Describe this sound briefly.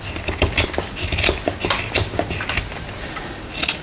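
Sloyd carving knife paring shavings from a green walnut ladle.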